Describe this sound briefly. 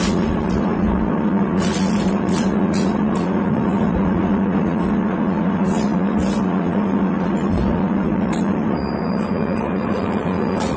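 Plastic courier wrapping crinkling and tearing as it is pulled off a small cardboard box by hand.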